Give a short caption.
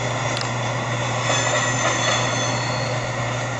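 Freight cars of a passing train rolling on the rails.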